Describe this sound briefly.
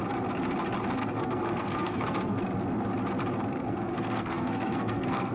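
Steady, loud city traffic and road noise heard while riding a bicycle along a busy street.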